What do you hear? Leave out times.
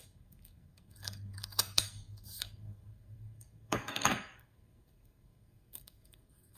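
Slime being handled by hand: four spells of squishing and clicking, with short silent gaps between them.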